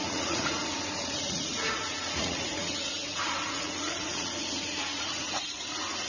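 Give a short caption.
Automatic stainless-steel cup production line running: a steady machine hiss and hum.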